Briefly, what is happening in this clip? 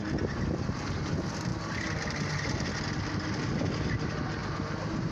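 John Deere tractor engine running under load, driving a rear-mounted Vogel & Noot TST 300 mulcher whose rotor shreds brushy regrowth and soil after stump clearing.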